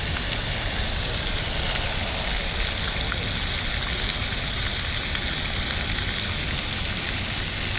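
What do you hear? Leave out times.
Steady rain-like hiss of the pond's spray fountain splashing, with a low rumble underneath and a few faint clicks.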